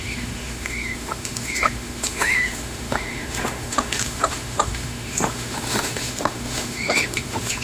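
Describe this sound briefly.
Black Shoulder hybrid peahen giving her repeated soft clucking food call, summoning her chicks to treats, with short chirpy calls and scattered sharp taps through it.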